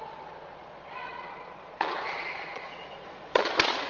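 Tennis ball struck by a racket in a reverberant indoor hall: a sharp serve hit about halfway in, then two quick sharp hits of the rally near the end, each followed by an echo.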